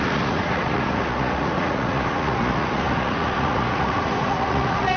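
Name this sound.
truck horn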